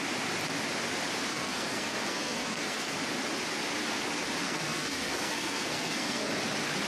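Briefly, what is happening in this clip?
Water pouring from a spout into a stone channel and rushing along it, a steady splashing rush.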